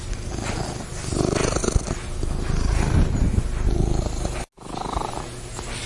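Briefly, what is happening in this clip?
Domestic cat purring close to the microphone: a continuous low rumble that swells and eases with each breath.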